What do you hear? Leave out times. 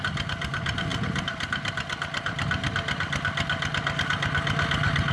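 Kubota ZT140 walking tractor's single-cylinder diesel engine running under load as it pulls a disc plough through dry soil, with a fast steady firing pulse.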